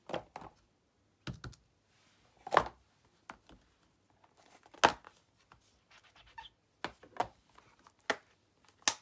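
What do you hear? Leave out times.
Clicks and knocks of clear acrylic stamp blocks and a plastic ink pad case being handled and tapped while stamping, about a dozen irregular sharp strokes with short gaps between them.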